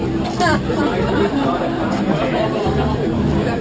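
Indistinct chatter of several people talking at once at a moderate, steady level, with no single voice standing out.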